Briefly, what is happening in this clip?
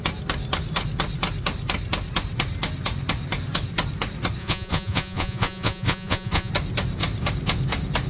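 7.5 kg power forging hammer running with a steady low hum and striking hot steel in rapid, evenly spaced blows as a sickle blade is drawn out between its dies.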